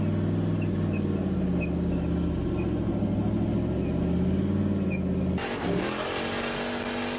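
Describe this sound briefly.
Pontiac GTO's V8, heard from inside the cabin, running steadily at low speed.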